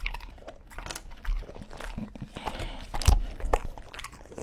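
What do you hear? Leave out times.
A dog crunching and chewing a dehydrated apple chip close to a microphone.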